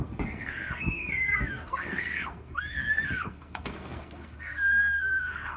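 Young children's high-pitched squeals and cries, several in a row with the loudest near the end, over light water splashing in a paddling pool.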